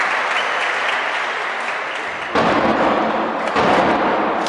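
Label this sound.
crowd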